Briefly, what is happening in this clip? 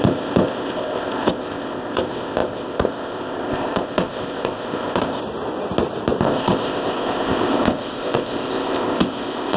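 Fireworks going off.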